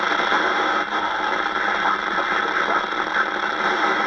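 CB radio speaker on UK FM channel 19 hissing with steady static, squelch open, as weak distant stations carried by summer skip struggle to break through: not very clear.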